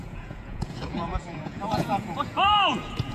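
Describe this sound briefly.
Live sound of an amateur football match in play: players calling and shouting across the pitch.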